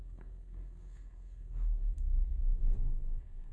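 A solenoid valve being screwed by hand into a trim tab hydraulic power unit: faint clicks and handling sounds over a low rumble that grows louder past the middle.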